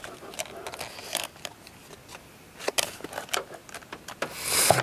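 Hard plastic fan housing and base being handled and tipped over: scattered light clicks and knocks, with a short scraping rub a little before four and a half seconds in.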